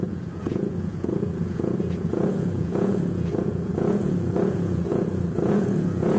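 Yamaha Aerox scooter's modified single-cylinder engine running through a K-Race Samlong aftermarket exhaust, revved in quick repeated throttle blips about twice a second and growing louder. The exhaust note is fairly mellow ("adem").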